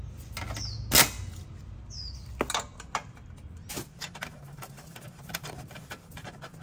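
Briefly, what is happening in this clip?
Light clicks and clinks of small metal parts and hand tools being handled.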